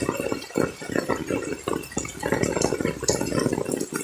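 Heavy rain falling on a tarp shelter and the waterlogged ground around it: a dense, irregular spatter of drops and splashes.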